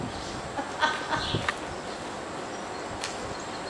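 Soft, irregular hoofbeats of a horse moving over dirt arena footing, with a few faint clicks.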